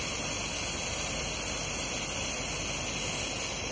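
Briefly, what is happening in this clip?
An oxygen–PMMA (acrylic) hybrid rocket motor with a converging-diverging de Laval nozzle is firing continuously with a loud, steady hiss as gaseous oxygen burns the acrylic fuel grain.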